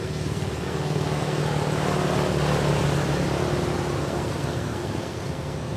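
Engine drone of a passing motor vehicle, growing louder to its peak about two and a half seconds in and then fading away.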